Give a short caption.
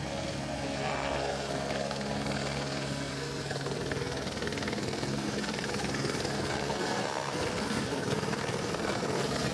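Helicopter hovering in and landing, its rotor and engine making a steady, loud drone with a low hum held throughout. Gusty wind rumbles on the microphone.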